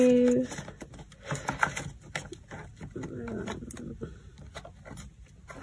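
Paper cash envelopes flipped through by hand in a plastic box: a run of light rustles and small ticks. A short held vocal sound opens it and is the loudest part.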